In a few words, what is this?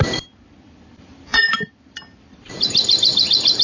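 birds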